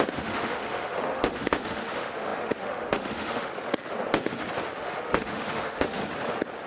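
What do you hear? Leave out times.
Nico Flash Bang Battery, a salute cake, firing its shots.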